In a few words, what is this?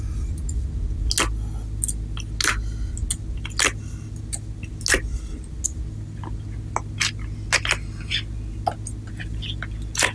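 ice-cube tray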